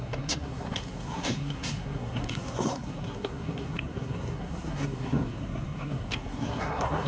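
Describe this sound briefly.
Close-miked eating sounds of udon noodles being chewed and slurped.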